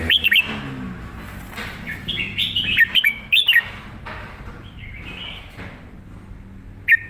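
Caged red-whiskered bulbul singing: three short, quick phrases of whistled, bending notes, one near the start, a longer one around two and a half seconds in, and one near the end.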